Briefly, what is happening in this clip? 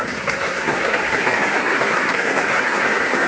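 A large audience applauding.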